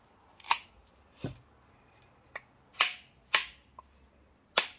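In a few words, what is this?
coconut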